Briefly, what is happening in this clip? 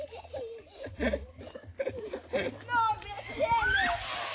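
A group of children screaming and laughing.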